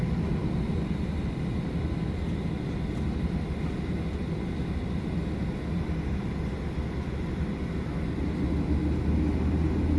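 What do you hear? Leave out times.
Cabin noise of a Boeing 737-800 taxiing, its CFM56-7B turbofans running in a steady drone.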